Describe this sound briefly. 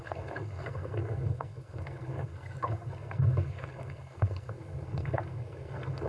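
Sea water splashing and slapping against a kayak's hull as it is paddled through choppy waves, over a steady low rumble of wind on the microphone.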